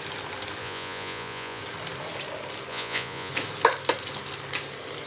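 Egg and potato sticks sizzling in hot oil in a frying pan, a steady crackling hiss with a few sharp clicks about two and a half to four and a half seconds in.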